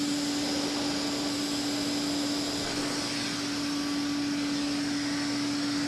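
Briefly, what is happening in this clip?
Hoover Constellation model 84 spherical canister vacuum running with a steady hum and airy hiss, floating on its cushion of exhaust air, its motor running smoothly though never lubricated in over a decade.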